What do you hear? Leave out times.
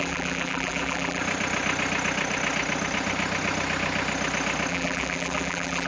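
Steady, loud mechanical drone like a running engine, with a faint high whine that comes and goes.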